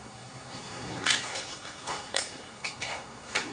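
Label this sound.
cough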